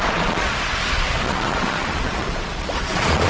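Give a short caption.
Surf breaking on a beach.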